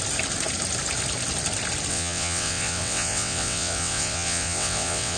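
Spring water trickling and dripping off a rock ledge into a plastic bottle held beneath it: a steady trickle with scattered small drip ticks.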